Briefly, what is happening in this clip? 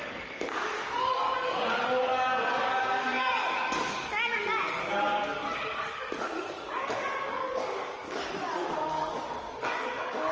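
Voices talking, echoing in a large indoor hall, with several dull thuds of a hard cricket ball bouncing on the matting and striking the bat.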